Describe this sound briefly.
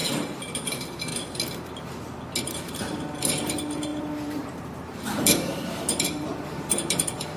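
Scattered metal clinks, taps and knocks from handling a steel multi-cavity mould on a silicone moulding press, over a steady workshop hum.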